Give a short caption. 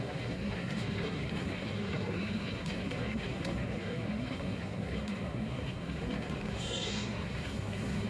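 A car's engine and tyres on a gravel road heard from inside the cabin.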